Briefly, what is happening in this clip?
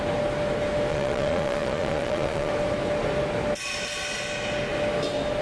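Gas-fired crucible furnace running at full fire.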